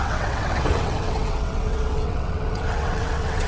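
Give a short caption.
Diesel engine of a concrete pump truck running steadily, a low drone.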